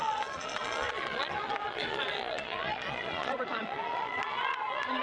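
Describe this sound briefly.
Spectators in the stands of a soccer game talking and calling out over one another, a continuous crowd chatter with occasional held shouts.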